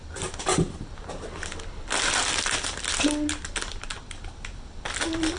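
Plastic packaging of a pack of air-dry clay crinkling as it is handled and turned over. It is loudest about two seconds in and again near the end, with a few light clicks before.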